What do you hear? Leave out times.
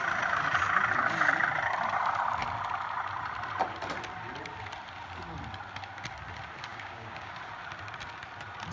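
A model diesel locomotive and its coaches running along the track.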